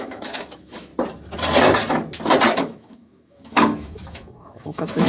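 Several short, irregular bursts of metal scraping and clunking as car underbody parts are worked loose by hand.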